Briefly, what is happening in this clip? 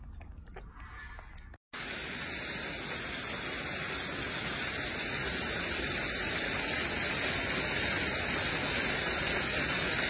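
Baby macaques chewing and sucking on candy, many small wet mouth clicks and smacks.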